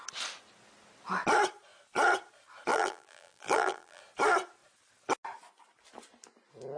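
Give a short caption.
Dogs barking.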